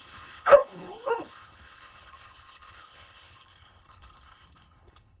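Labrador retriever puppy giving a sharp yip, falling in pitch, and then a short rising-and-falling whine, about a second in.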